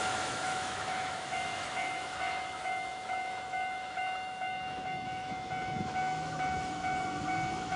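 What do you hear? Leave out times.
A Japanese level crossing's warning bell rings on in a fast, even ding-ding.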